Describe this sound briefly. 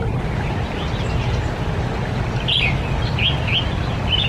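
Lesser goldfinches chirping: many short, high chirps coming irregularly throughout, over a steady low background noise.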